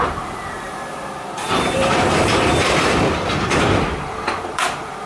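Sliding passenger doors of an Enshu Railway 2000-series electric train closing at a station stop: a rush of air and door movement lasting a couple of seconds, ending in one sharp knock as they shut.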